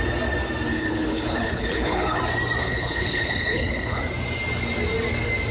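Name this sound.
train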